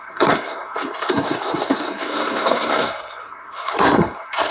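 A headphone box being opened by hand: cardboard packaging scraping and rustling with small ticks, with two sharp knocks, one about half a second in and a louder one near the end. Plastic wrapping starts to crinkle in the last half second.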